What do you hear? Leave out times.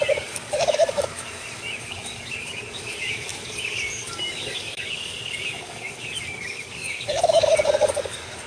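Wild turkey toms gobbling: short rattling gobbles, two close together.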